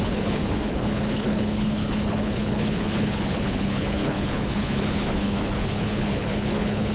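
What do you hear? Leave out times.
Personal watercraft engine running steadily at cruising speed, a constant drone that holds its pitch throughout, under a rushing noise of wind on the microphone and water against the hull.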